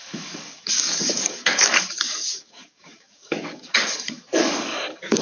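Irregular rustling and clattering handling noises in short bursts, with one sharp click about five seconds in.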